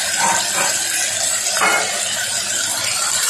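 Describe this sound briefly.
Tomatoes and clam meat sizzling in hot oil in a stainless steel pot.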